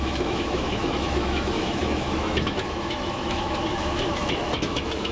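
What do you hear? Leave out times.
Gas wok burners running steadily under two woks while metal ladles scrape and clack against the steel, tossing fried rice that hisses as it fries.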